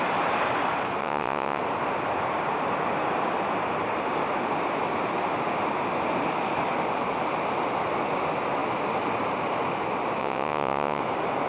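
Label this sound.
sea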